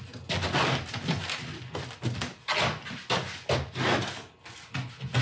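Large foamcore sheets being handled and laid on a table saw's top, making a quick irregular run of light thumps, taps and scraping rustles. The saw is not running.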